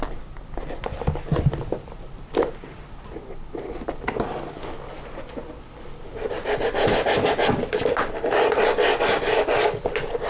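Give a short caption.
Hand-stitching a leather pouch: thread pulled through the stitching holes, with scattered small clicks and short scrapes.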